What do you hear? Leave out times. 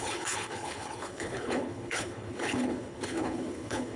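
Steel spoon stirring thick sauce and vegetables in a stainless steel kadhai.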